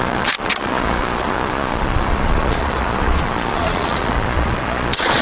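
Bolt of a .22LR rifle clicking as it is closed under half a second in, then a single sharp rifle shot a little over four and a half seconds in, over a steady low rumble.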